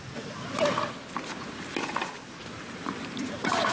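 Tennis racket strings hitting the ball three times, sharp and about a second and a half apart: a serve, the return and the next groundstroke of a rally on clay. The middle hit is the loudest, over a faint crowd hush.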